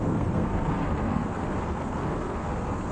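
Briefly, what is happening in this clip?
Steady wind rushing over the microphone of a moving motorcycle, with its engine and road noise running underneath.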